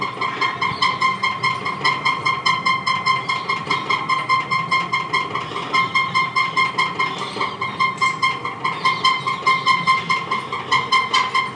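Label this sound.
drone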